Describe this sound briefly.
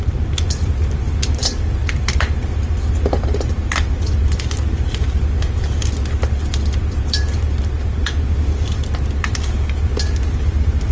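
Boiled, dyed gym chalk block crushed by hand in a stainless steel bowl: irregular crunches and sharp crackles as chunks snap and crumble, with a steady low hum underneath.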